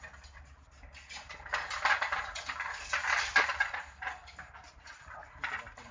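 Aluminum fence wire being twisted by hand around a crossing of mesh wires: irregular metallic scraping and clinking as the wire is wound tight, louder in a couple of spells.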